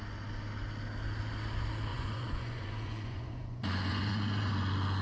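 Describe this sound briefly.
Engine of an off-road vehicle running as it drives, a steady low drone.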